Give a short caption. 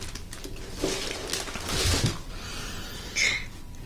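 Rustling and handling noises as a leather handbag is lifted out of its tissue paper and packaging and moved about.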